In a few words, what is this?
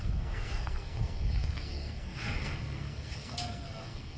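footsteps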